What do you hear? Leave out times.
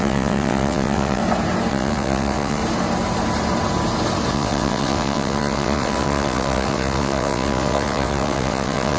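Larue D60 snowblower working a snowbank and blowing snow through its chute into a tractor-trailer dump truck beside it. Its engine and blower and the truck's diesel engine make a steady drone with a constant low hum.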